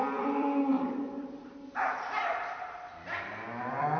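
Limousin cattle mooing: one long low moo runs through the first second or so, and a second moo rises in pitch from about three seconds in. A shorter, sharper call breaks in sharply at about two seconds.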